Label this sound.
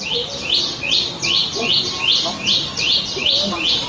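animal call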